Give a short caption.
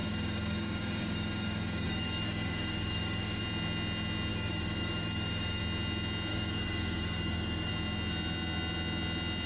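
Steady drone of a helicopter's engine and rotors heard from the aircraft, with a few high, steady whining tones over a deep, even hum.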